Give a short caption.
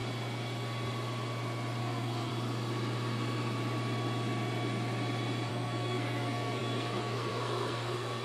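Steady electrical hum with a fan-like whir from the powered-up cockpit avionics.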